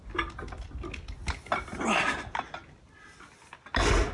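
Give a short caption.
Metal weight plates loaded on two grip-lift handles clinking and clanking as they are lifted, held and set back down.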